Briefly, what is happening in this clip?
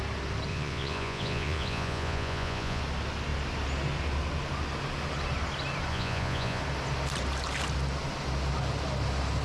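Steady low motor-like rumble.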